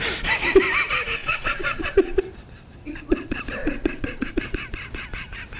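Loud, hearty laughter in rapid choppy bursts.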